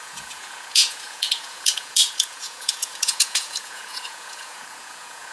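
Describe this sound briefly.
Sharp little clicks and taps of fingernails and fingers on a small die-cast metal toy car, a Tomica Toyota 86, as its door is pried open.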